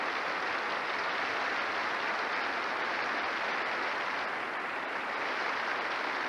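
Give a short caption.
A large theatre audience applauding steadily in a long standing ovation, easing slightly a few times.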